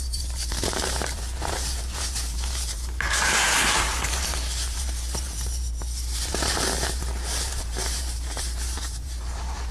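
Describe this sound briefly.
Hands crushing and crumbling chunks of set baking soda into loose powder: soft, irregular crunches and gritty crumbling.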